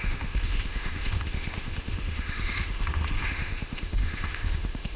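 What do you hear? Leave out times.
Mountain bike riding over a dry dirt singletrack: wind rumbling on the on-board camera microphone, with frequent sharp clicks and knocks as the tyres and bike rattle over bumps and stones.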